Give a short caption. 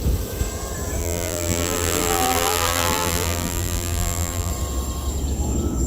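Small FPV copter's electric motors and propellers whining in flight, several tones sliding up and down in pitch.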